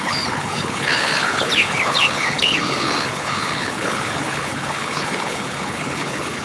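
Small waves lapping and washing over shallow water at the shoreline. A few short, sharp bird calls sound about a half to two and a half seconds in.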